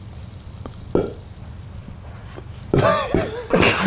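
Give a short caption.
Mouth pops made as a vocal imitation of a sound: two single sharp pops.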